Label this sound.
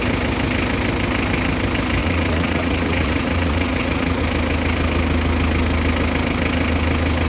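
street ambience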